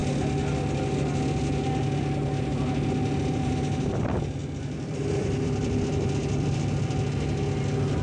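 Ferry engine running with a steady low hum and drone. About halfway through there is a short sharp noise, and the drone dips briefly before resuming.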